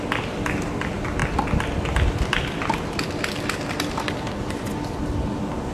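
Quick, irregular footsteps of a tennis player's shoes on a hard court, tailing off about four and a half seconds in, over a faint steady hum.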